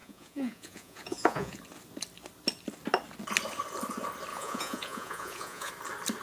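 Scattered light clicks and clinks of chopsticks against ceramic bowls, plates and a pan during a meal.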